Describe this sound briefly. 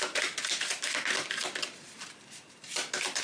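Oracle cards being shuffled by hand.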